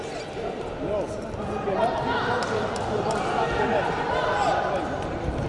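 Many overlapping voices calling and shouting in a large arena hall, with a few sharp knocks.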